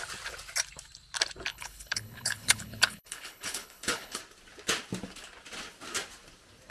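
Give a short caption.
A small pig eats wet slop from a metal bowl: quick wet smacking and slurping clicks broken by a few short low grunts.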